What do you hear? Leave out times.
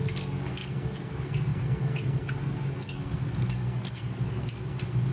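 People eating grilled chicken and rice by hand: chewing, lip smacks and many small sharp clicks, over a loud steady low hum.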